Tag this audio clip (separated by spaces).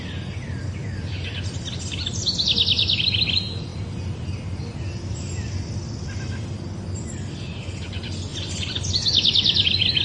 ambient birds forest nature